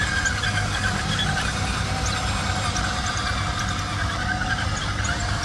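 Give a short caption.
Huina RC excavator's electric motors and gear drives running, a steady high-pitched whine and squeal with faint clicking.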